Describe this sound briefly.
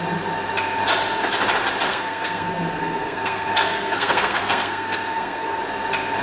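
Slide projector running.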